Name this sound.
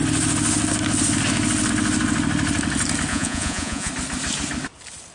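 engine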